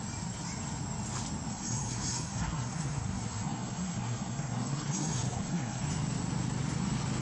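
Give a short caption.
Outdoor forest ambience: a steady low rumble under a thin, continuous high insect-like whine, with three or four brief high chirps spread through it.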